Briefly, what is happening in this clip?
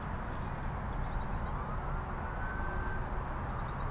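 Police car sirens wailing, their pitch sweeping slowly up and down.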